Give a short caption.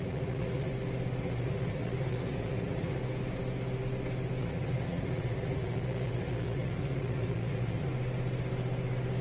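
Zetor Proxima GP 110 tractor's four-cylinder turbo diesel engine running steadily under load, heard inside the cab, as it climbs a hill towing a Pronar 663/2 trailer.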